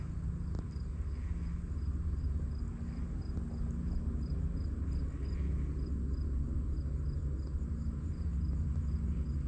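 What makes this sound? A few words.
insects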